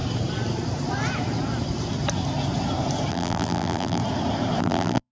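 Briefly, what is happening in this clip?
Steady outdoor background rumble like vehicle traffic.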